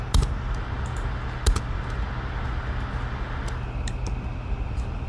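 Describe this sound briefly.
Keystrokes on a computer keyboard while editing code: two sharp, loud key clicks.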